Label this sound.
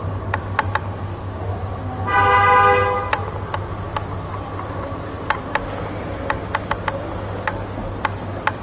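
car horn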